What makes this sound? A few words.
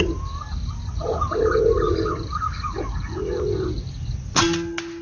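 air rifle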